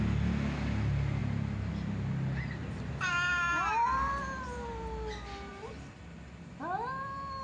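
Two cats face to face: a low growl, then a long drawn-out yowl falling in pitch about two and a half seconds in, and a shorter meow rising then holding about six and a half seconds in. A few sharp clicks follow near the end.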